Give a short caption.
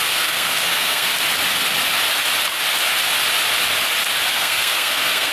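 Rain falling steadily in a thunderstorm, a constant even hiss.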